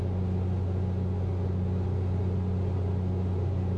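Tractor engine running steadily at working revs as a low, even hum, heard from inside the cab while it drives a machine chopping hay or straw.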